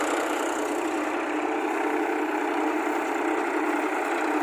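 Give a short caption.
A motor running steadily.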